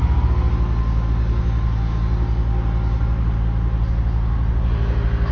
Roman-Herzog-Straße, München, Deutschland - Major Construction Site Freiham
A new district of Munich is being built in Freiham.